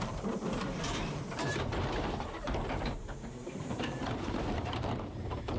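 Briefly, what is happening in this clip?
Rear-loader garbage truck running: a steady low engine rumble with many sharp clanks and cracks throughout.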